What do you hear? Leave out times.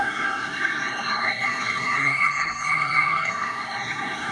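Several ambulance sirens sounding at once.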